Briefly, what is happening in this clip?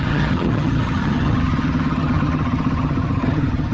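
KTM 690 SMC R's single-cylinder engine through a full LeoVince exhaust, running steadily as the motorcycle rolls along slowly.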